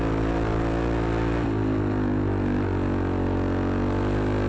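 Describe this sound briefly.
Arctic Cat 500 four-wheeler's engine running hard under throttle, its pitch rising and dipping as the throttle is worked.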